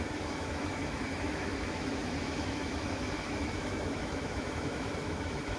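Rooftop gas-fired package HVAC unit running with a steady low rumble and hum, its burners fired and its inducer (venter) motor on, as the unit waits for the main blower to start.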